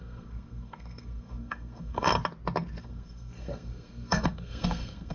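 About five sharp metallic clinks, the loudest about two seconds in: a hammer striking a nut threaded onto a bent cylinder stud of a Yamaha YZ250 two-stroke engine to bend the stud straight.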